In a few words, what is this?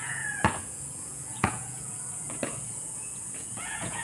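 basketball bounce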